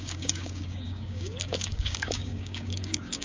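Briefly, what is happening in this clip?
Rustling and crackling of a nylon fishing net being handled and lifted over dry leaves and mud, with scattered sharp crunches. A low steady hum sits underneath.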